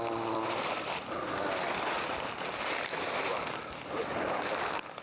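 A man's voice holding one drawn-out sound, then a loud rough hissing noise with irregular sharp crackles that breaks off briefly near the end.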